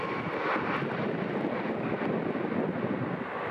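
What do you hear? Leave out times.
Airbus A330 jet engines as the airliner lands.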